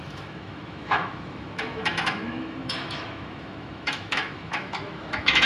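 Metal clanks and knocks from the steel folding linkage of a tractor-mounted tine cultivator as a long lever bar is worked, a handful of separate strokes, then a louder clatter lasting about half a second near the end.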